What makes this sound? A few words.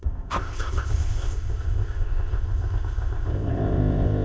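tractor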